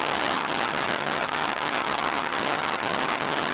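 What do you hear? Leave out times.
Jet ski under way: a loud, steady rush of wind on the microphone mixed with the watercraft's engine and water noise.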